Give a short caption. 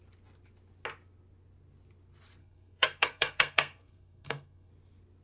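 Trading cards being tapped against a hard surface: one sharp tap.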